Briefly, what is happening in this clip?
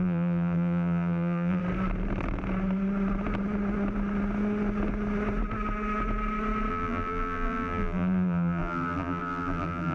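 Rotax 125 cc two-stroke kart engine heard on board under race load, its pitch dropping as the kart slows for corners and climbing again as it accelerates down the straights.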